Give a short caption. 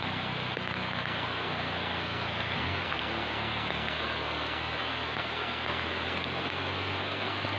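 Heavy rain falling steadily on forest foliage and a concrete road, with scattered sharp taps of drops.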